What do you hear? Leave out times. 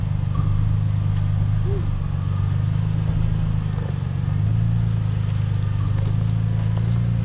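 Off-road Toyota truck's engine running at low revs, a steady low rumble, as the rig is driven slowly along a rocky trail.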